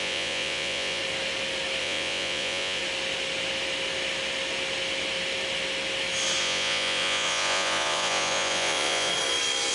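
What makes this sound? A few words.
table saw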